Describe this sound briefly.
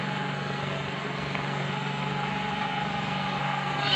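A cat meowing.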